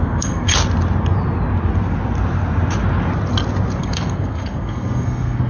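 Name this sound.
fire starter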